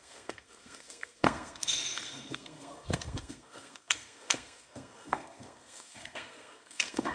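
Irregular knocks, scuffs and scrapes of a person clambering over rock in a tight mine tunnel, boots and gear striking the stone.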